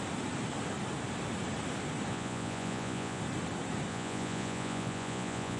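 Muddy floodwater rushing in a fast, churning torrent: a loud, steady rush of water that cuts in abruptly at the start.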